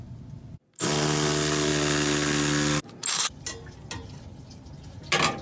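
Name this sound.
power tool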